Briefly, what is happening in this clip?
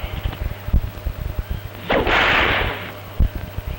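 A whip lashing a man's bare back during a flogging: a series of sharp cracks, each trailing off quickly.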